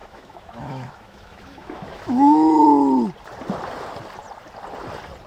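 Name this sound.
pouring water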